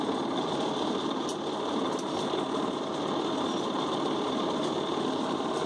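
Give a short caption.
Electric rebar cutting machine running steadily, its motor and gear drive making a continuous mechanical drone, with a few sharp metallic clanks of steel reinforcing bars at the cutter.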